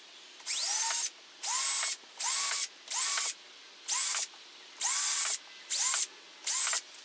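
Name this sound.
drill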